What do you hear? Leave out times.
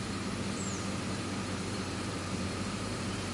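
Zoomlion ZR185 piling rig's diesel engine running steadily at idle: an even, low hum.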